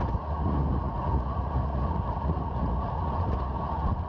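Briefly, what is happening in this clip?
Wind rushing over a bike-mounted action camera's microphone with steady road and tyre rumble as a road bike rides at speed.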